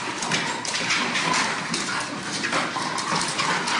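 Feet and paws tapping irregularly on a running treadmill's belt and deck, a quick uneven clatter of steps.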